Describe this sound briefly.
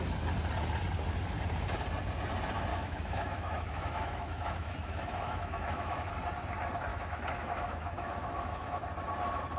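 Vintage tractor engines running as the tractors drive slowly past, among them a large early steel-wheeled, chain-drive tractor.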